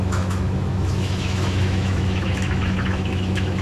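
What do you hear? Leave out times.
Commercial kitchen sound: a steady low machine hum with scattered clicks and knocks of utensils.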